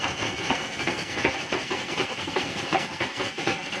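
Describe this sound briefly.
A troupe of drummers beating large drums with sticks in a fast, dense, unbroken rhythm of rapid strokes.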